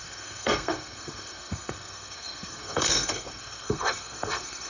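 A metal spoon knocking and clinking against a bowl and a frying pan as chopped chicken is scraped into the pan: several separate sharp knocks, the loudest cluster about three seconds in. Faint sizzling of frying onions underneath.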